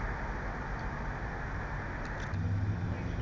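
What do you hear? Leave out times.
Motor vehicle sounds: a steady low engine hum.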